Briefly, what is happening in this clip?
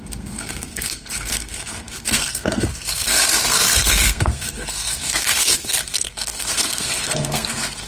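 Black plastic wrapping and tape being torn and crumpled by hand: scattered crackles and rustles.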